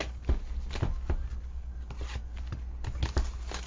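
A cardboard trading-card box and cards being handled: irregular knocks, taps and scuffs, about a dozen in four seconds, over a steady low hum.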